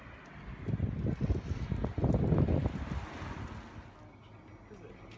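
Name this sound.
voices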